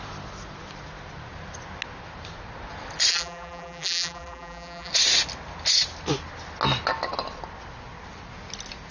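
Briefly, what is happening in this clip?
A few sharp clicks from handling the small switch parts.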